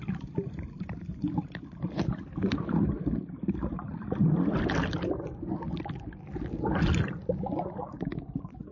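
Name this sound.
water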